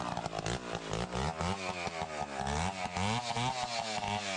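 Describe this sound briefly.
A small petrol engine running loudly, its speed swinging up and down several times.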